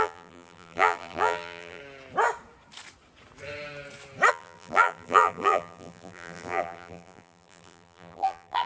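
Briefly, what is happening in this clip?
Sheep bleating repeatedly, a string of separate calls, some short and some drawn out and wavering, with a dog barking in between.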